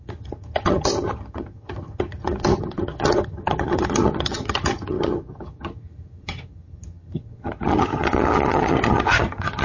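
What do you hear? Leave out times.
Clear plastic blister tray crinkling and crackling in irregular clicks as an action figure is worked out of it by hand.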